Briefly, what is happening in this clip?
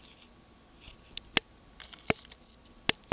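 Magpie pecking at food on the patio.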